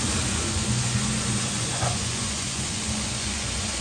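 Sliced vegetables sizzling with a steady hiss in a hot pot as strips of omelette are added, over a low steady hum.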